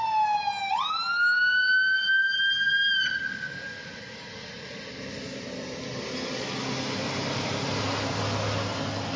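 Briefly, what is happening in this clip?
Emergency vehicle siren wailing.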